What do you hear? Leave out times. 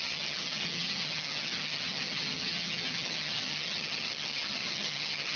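Heavy rain pouring down in a steady, dense hiss onto a street and off a roof edge.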